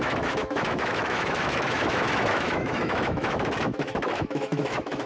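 Rapid, irregular loud bangs and pops over a dense noisy din, thinning out a little after about three seconds.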